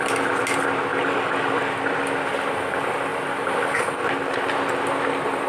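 Steady background hum and hiss, with a few light clicks about half a second in and again around three and a half seconds in.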